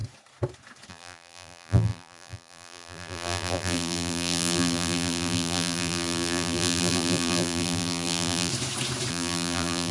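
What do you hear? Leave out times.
Scattered knocks and scrapes of a kitchen knife and raw mackerel being handled on a wooden cutting board.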